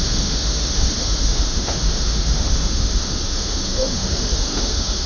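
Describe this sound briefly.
Outdoor ambience by a city stream: a steady high hiss with a low rumble underneath, unchanging throughout.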